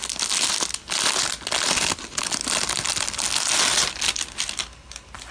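Clear plastic wrapping crinkling and rustling as a fabric zipper pouch is slid out of it, with sharp crackles about a second and two seconds in. The handling quietens about five seconds in, leaving a single click.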